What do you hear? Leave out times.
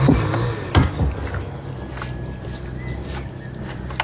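Knife work on raw meat over a wooden cutting board: quiet slicing and handling broken by a few sharp knocks.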